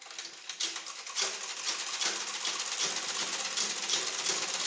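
Domestic sewing machine stitching fabric, starting up right at the beginning and running at a steady, rapid clatter.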